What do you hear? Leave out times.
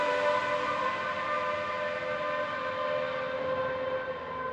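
Ferrari Formula 1 V12 engine at high revs, passing at full throttle.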